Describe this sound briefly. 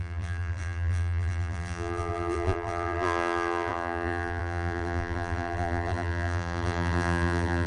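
Freight train passing a grade crossing while the crossing bell rings.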